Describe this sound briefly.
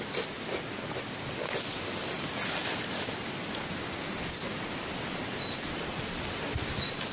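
People eating a meal: kerupuk crackers crunching, with scattered sharp clicks and rustles.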